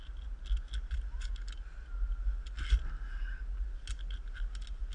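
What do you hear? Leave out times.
Steady wind rumble on the microphone as a climber moves along a treetop ropes course.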